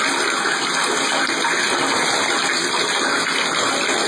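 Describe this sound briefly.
Water running from a tap into a filled bathtub: a steady, even rush of water.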